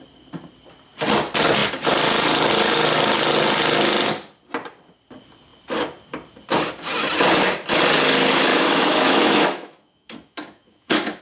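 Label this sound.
power drill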